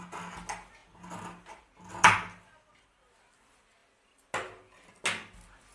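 Large tailor's shears cutting through folded cotton cloth in a run of crunching snips, with a loud sharp clack about two seconds in. After a short pause, the shears are set down on the wooden table top with two knocks.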